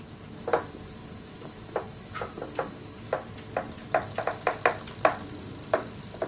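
A dozen or so light, irregular taps and clicks as cats paw at a plastic tub of water and the small Robo Fish toy swimming in it, with a faint high whine coming and going in the background.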